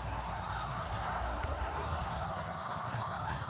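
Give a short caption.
Insect chorus of crickets.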